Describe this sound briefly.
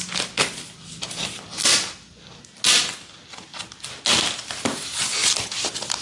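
Damp cardboard shipping box being opened by hand: irregular rips, crinkles and knocks as tape and flaps are torn and pulled back.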